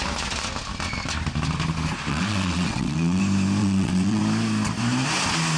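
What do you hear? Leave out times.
BMW 3 Series rally cars (E36 and E30) driven flat out one after another, engines revving high with the pitch climbing and dropping again and again through the gear changes.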